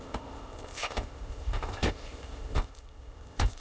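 Metal fittings of a helicopter seat harness clicking and clinking as the belt is fastened: several sharp clicks spaced unevenly, over a steady low rumble.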